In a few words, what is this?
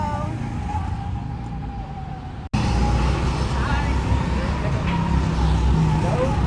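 go-kart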